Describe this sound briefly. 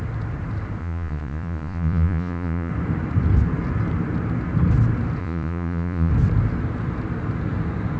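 Car cabin road noise at highway speed: a steady low rumble of tyres and engine.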